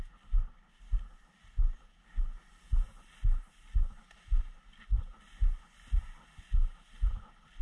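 Footsteps of a person walking through tall grass, heard as low, dull thuds at an even walking pace of nearly two a second, with a faint hiss of grass brushing underneath.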